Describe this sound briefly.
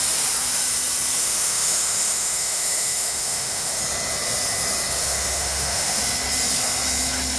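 Handheld hot-air plastic welder running: a steady hiss of hot air over the hum of its blower, as it tacks and heat-welds a TPO roofing membrane overlay in place.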